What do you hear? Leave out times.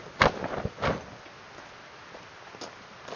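Heavy cotton canvas tent skin being lifted and shaken out.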